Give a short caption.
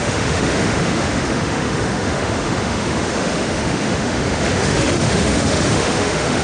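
Mediterranean surf washing onto a beach.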